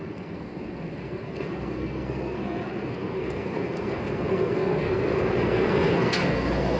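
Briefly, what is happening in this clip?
Street traffic: engines of passing vehicles, growing louder over the stretch.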